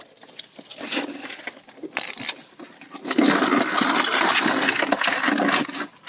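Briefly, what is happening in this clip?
Dozens of live Dungeness crabs crawling over one another in a mesh crab trap: their shells and claws make scattered sharp clicks and taps against the net, the wire frame and each other.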